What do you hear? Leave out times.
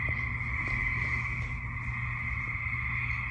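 Recorded chorus of gray treefrogs played back from tape loops: a continuous, dense trilling over a low steady hum.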